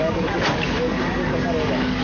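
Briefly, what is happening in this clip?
A backhoe excavator's engine running steadily, with scattered knocks as its bucket digs into soil and rubble, over the voices of an onlooking crowd.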